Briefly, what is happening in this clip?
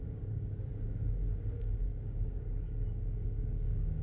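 A car driving through city traffic: a steady low rumble of engine and road noise.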